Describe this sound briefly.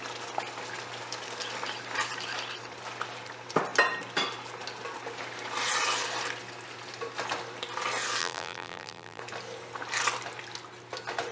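Wooden spoon stirring chunks of beef and yogurt in a large metal pot, scraping and now and then knocking sharply against the pot, over the sizzle of the meat frying on a high flame.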